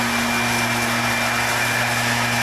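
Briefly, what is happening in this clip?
Gas backpack leaf blower running steadily at high throttle, blowing leaves.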